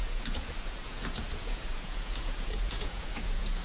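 Computer keyboard typing: a handful of separate keystrokes, irregularly spaced.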